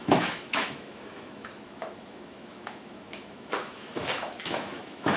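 Tools being handled and set down: several soft knocks and clicks at irregular spacing, with quiet room tone between.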